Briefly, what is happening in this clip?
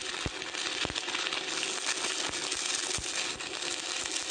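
Shielded metal arc (stick) welding with a 1/8-inch E6010 electrode on reverse polarity at 85 amps, running the root pass vertical-up. The arc gives a loud, steady crackle with scattered sharp pops.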